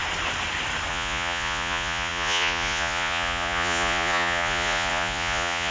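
Coated chicken thighs deep-frying in a wok of hot oil: a steady, dense sizzle and bubbling. Two sharp clicks stand out, about two and a half and four and a half seconds in.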